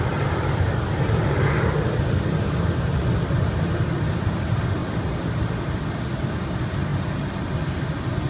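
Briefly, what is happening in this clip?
Boeing 727-200F freighter's three JT8D turbofan jet engines at takeoff power as it climbs out.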